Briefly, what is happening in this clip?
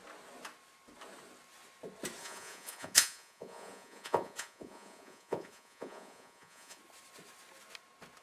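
A hard card wrapped in paper towel pushed and rubbed over freshly applied window film on glass to force out the water under it, with scattered knocks and taps.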